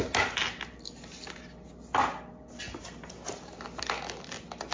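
Hard plastic clicks and knocks from a phone case and its packaging being handled, with light rustling; the loudest knock comes about two seconds in.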